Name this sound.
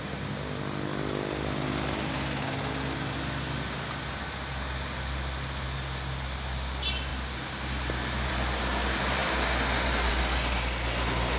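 truck engine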